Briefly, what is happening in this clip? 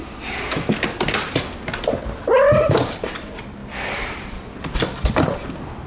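Cats playing and scuffling on a wooden floor: irregular scratching, thumps and knocks.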